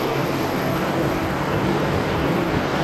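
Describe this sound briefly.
Jet airliner engines running with a steady rushing noise and low hum.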